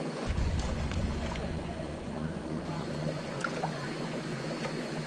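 Shallow stream running over rocks, under a low rumble of wind on the microphone that sets in about half a second in. One sharp tap about three and a half seconds in.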